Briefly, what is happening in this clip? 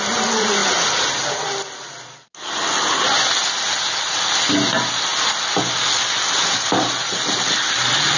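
Chicken livers sizzling steadily in oil on a tawa griddle pan.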